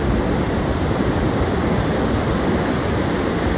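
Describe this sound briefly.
Heavy surf of a rough sea breaking and washing up a sandy beach: a steady rushing wash of water.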